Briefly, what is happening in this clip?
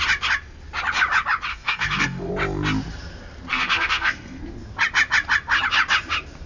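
Javan mynas chattering.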